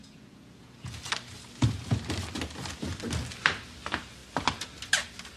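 Quick footsteps across a floor, low thumps about three a second, mixed with scattered light clicks and knocks.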